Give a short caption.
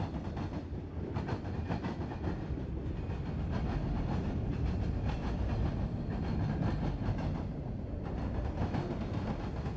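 Freight train tank cars rolling past close by, steel wheels clacking over the rail joints.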